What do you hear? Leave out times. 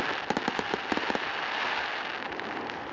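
Fireworks display going off: many sharp bangs and pops in irregular clusters over a steady rushing noise.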